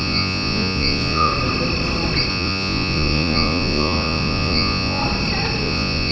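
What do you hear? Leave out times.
Crickets chirping.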